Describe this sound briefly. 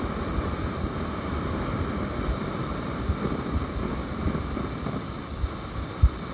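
Wind buffeting the microphone, heard as a steady rumble and hiss.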